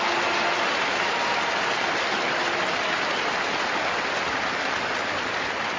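Large arena crowd applauding, a steady dense noise that eases off a little toward the end.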